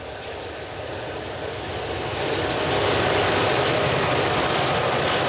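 Freight train led by two LDP-class and one X-class diesel-electric locomotives approaching and passing: engine drone and wheel-on-rail noise growing louder over the first three seconds, then staying loud as the locomotives go by.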